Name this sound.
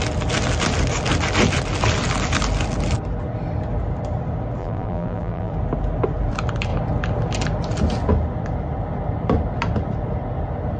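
food preparation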